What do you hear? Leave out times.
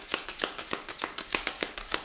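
A deck of cards being shuffled by hand.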